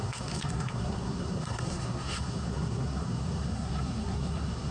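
A motor or engine running steadily as a low hum. A few short sharp clicks or taps come over it, the loudest about a third of a second in and another near the end.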